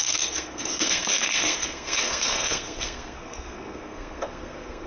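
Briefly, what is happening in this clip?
Plastic bubble-wrap packaging crinkling and rustling as it is handled and pulled off.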